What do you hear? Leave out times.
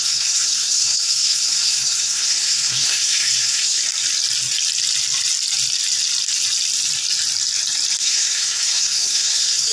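Sliced onions sizzling steadily in hot oil in a frying pan.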